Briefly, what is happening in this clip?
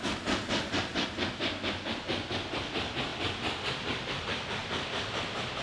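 Reading T-1 No. 2102, a 4-8-4 steam locomotive, departing with its train.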